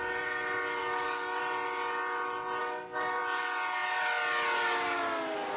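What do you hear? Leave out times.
Electric commuter train's horn sounding long as the train approaches.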